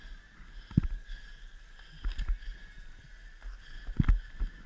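Skis shuffling through soft, slushy snow with three dull thumps, about a second in, around two and a half seconds, and just past four seconds, close to the camera. A faint steady high tone runs underneath.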